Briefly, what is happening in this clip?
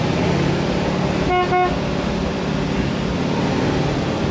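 Old Ford F900 fire truck's gasoline engine idling steadily, heard from inside the cab.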